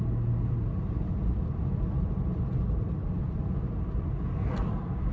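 Steady low road rumble and wind noise inside a moving car's cabin, with one short click about four and a half seconds in.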